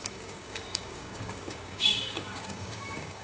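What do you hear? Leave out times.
Ground masala gravy frying in oil in a pan: a steady low sizzle with scattered crackles and pops, as raw chicken pieces are added.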